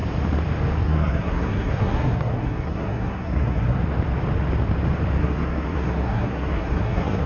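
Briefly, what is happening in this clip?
Honda Varadero V-twin motorcycle riding steadily along a gravel road: the engine runs at an even pace under the rush of wind over the microphone and the tyres on gravel.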